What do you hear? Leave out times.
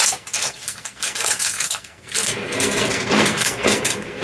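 Food-preparation noise at a kitchen counter: quick runs of tapping and clicking mixed with rustling.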